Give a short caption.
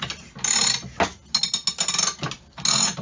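Metallic clicking and rattling from a hand-cranked slip roll with a ratchet coupling as its handle is worked. A few light knocks come first.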